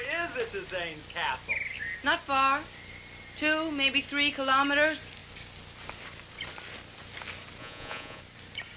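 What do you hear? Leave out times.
A steady, high-pitched insect drone with songbirds chirping and trilling over it throughout.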